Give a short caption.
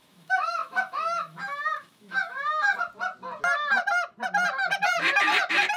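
Beaten eggs sizzling on a hot flat-top griddle in a steady hiss that cuts off suddenly.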